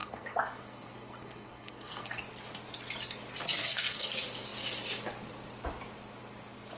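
Water dripping and splashing from a wet sponge as it soaks up the standing water in a dishwasher's drain sump. There is a louder stretch of splashing about three and a half seconds in, lasting about a second and a half.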